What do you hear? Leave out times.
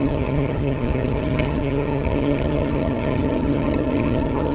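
Steady rumbling road and wind noise from a bicycle ride, picked up by a helmet-mounted camera, with a faint steady drone underneath.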